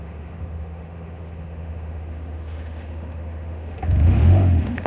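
A car engine idling steadily. About four seconds in, the engine gets louder as the car rolls forward, and its tyre crushes a head of leafy greens with a loud crunch and a few sharp crackles.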